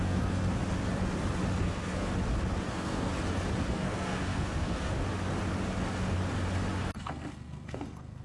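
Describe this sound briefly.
A boat's engine running steadily under wind and water noise.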